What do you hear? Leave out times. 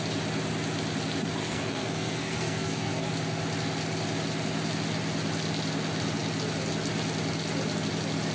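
Heavy rain falling steadily, with the steady hum of an idling engine underneath.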